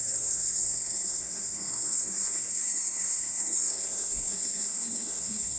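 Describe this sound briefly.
Piko BR64 model steam tank locomotive running on the layout's track: a steady high-pitched hiss with a faint low rumble that comes and goes.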